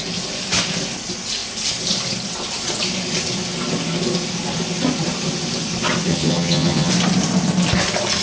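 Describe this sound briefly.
Kitchen tap running into a sink as raw liver is rinsed under cool water to wash off the blood. The water splashes unevenly.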